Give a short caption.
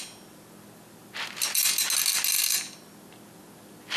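Whole coffee beans poured into a stainless steel pitcher, rattling and clattering against the metal in about six separate pours.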